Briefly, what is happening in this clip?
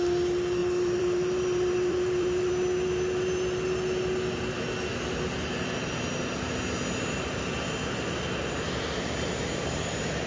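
Business jet turbofan engines running: a whine climbs slowly in pitch over a steady loud rush.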